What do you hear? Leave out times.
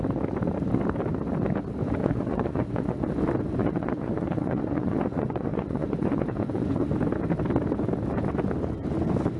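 Car driving on a road, heard from inside the cabin: steady road and wind noise with the engine running underneath.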